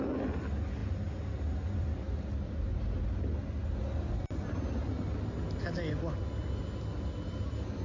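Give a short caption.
A long-handled steel shovel scraping and turning a huge load of stewed cabbage and pork in a wok 1.5 metres across, with scattered short scrapes and clinks over a steady low rumble.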